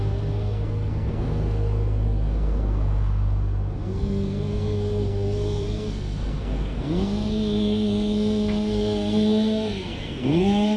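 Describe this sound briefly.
Wind rushing over a chest-mounted action camera's microphone on a moving bicycle, a steady low rumble.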